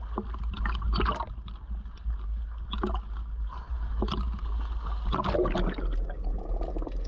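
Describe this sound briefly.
Water splashing and sloshing, with irregular splashes over a steady low rumble.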